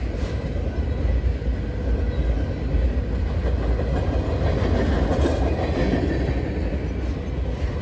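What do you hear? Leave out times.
Loaded flatcars of a BNSF freight train rolling past: a steady rumble of steel wheels on rail, with wheels clicking over the rail joints.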